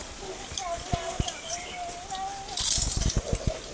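A voice holds one wavering note for about two seconds, then a short burst of crackling crunches about three seconds in, as crisp homemade potato chips are bitten and chewed.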